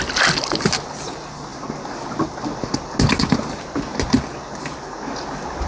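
Sharp knocks and taps against a small fishing boat as a caught fish is unhooked on the bench. There is one knock at the start, a quick cluster about three seconds in, and two more about a second later.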